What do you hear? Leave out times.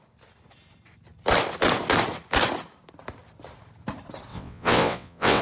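Shots from a Benelli M2 SP semi-automatic shotgun fired in quick strings.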